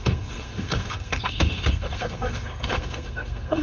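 Dog panting, with several sharp taps and knocks, the loudest two a little before two seconds in.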